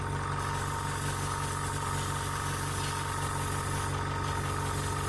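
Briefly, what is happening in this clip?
Airbrush spraying paint with a steady hiss over the hum of its air compressor.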